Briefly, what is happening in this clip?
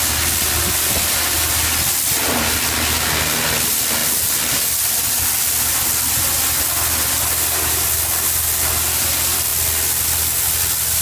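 Pressure washer cleaning concrete paving: the steady hiss of the high-pressure jet striking the ground, over the even drone of the machine's motor and pump.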